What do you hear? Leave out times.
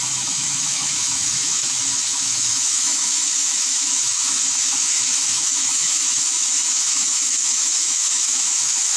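Squares of maida dough deep-frying in hot oil in a pan: a steady sizzling hiss that grows gradually louder.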